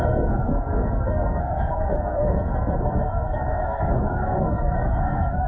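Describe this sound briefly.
Dense, continuous chorus of snow goose calls, many overlapping honks with no break.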